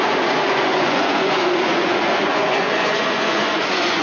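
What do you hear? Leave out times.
Several dirt-track race trucks' engines running at speed together, their pitches overlapping and shifting as the trucks pass around the oval.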